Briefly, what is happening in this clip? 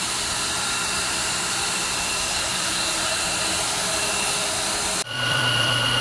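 Tineco Floor One S5 Steam wet-dry floor washer running, a steady motor whir with a thin whine.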